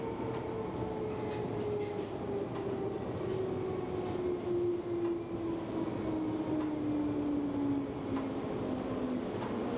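London Underground Bakerloo line train (1972 Stock) running, heard from inside the carriage: a steady rumble with a whine that slides slowly down in pitch over about ten seconds, then settles on a new lower tone near the end, with a few faint clicks from the track.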